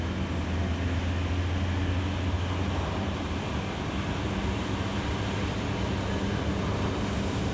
Saint-Avre, trains.
Saint-Avre, trains and cars in the background. Recorded on minidisc in 1999.